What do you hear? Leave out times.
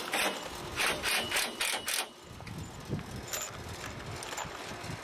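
A quick run of about five short, sharp knocks.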